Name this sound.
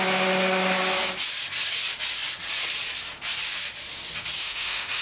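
sander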